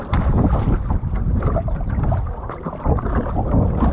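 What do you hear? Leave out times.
Wind buffeting the microphone over water sloshing and splashing along a one-person outrigger canoe as it is paddled on the open sea, rising and falling unevenly.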